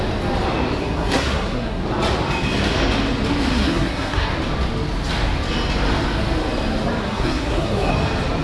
Eckernförder Str., Kiel, Deutschland - Bakery café in a supermarket
Café of a bakery shop inside a supermarket, chatting and walking people, clattering dishes, beeps from the cash registers and Muzak, from the acoustic point of view not a place to feel comfortable; Binaural recording, Zoom F4 recorder, Soundman OKM II Klassik microphone
Kiel, Germany, 11 September 2017, 14:00